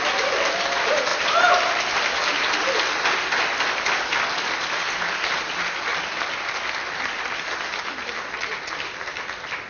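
Audience applauding, with a few voices calling out over the clapping in the first three seconds; the applause slowly dies away toward the end.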